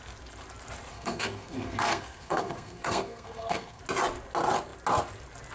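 A metal spoon stirring thick, saucy ground-pork giniling in a metal pan: a string of quick scraping strokes and clinks against the pan, about three a second, starting about half a second in.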